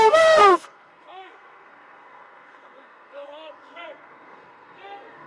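A man's shouted command, very loud, for under a second at the start. Then a faint voice from farther off calls out briefly a few times over a quiet steady background.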